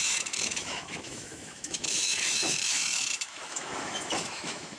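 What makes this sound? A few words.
fishing reel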